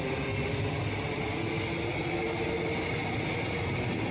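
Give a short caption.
Queensland Rail suburban electric multiple-unit train running past on the rails.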